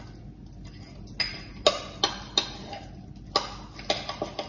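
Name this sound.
spoon in glass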